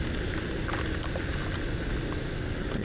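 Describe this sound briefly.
Riding a Honda Vario 125 scooter through a rainstorm and floodwater, heard at a helmet-mounted camera: a steady rumble of wind and water spray, with the scooter's engine humming underneath and raindrops ticking on the camera.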